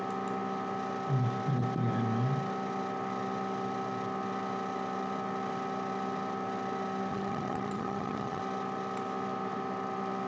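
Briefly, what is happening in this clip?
Steady electrical hum made of several held tones.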